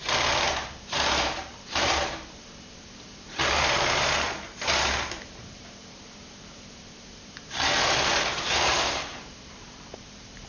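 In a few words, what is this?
toy motor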